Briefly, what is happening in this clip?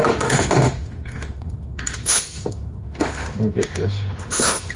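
Metal parts of a 4L60E transmission's 1-2 accumulator clicking and knocking as they are handled, taken apart and set down on a metal workbench: a handful of sharp, irregular clicks and clatters.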